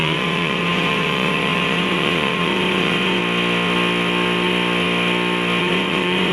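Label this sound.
brush cutter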